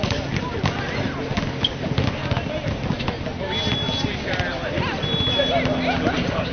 basketball crowd
busy basketball court